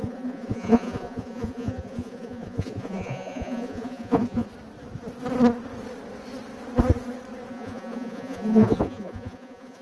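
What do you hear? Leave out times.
Honey bee colony buzzing in a steady massed hum as the nest is opened up and smoked.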